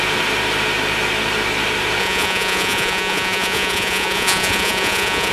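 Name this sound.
firewood processor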